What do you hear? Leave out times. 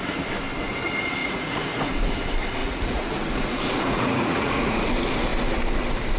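Train running on the rails through a station.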